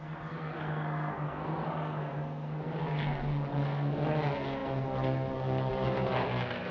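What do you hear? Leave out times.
Zlin 50 aerobatic aircraft flying its display, the piston engine and propeller droning.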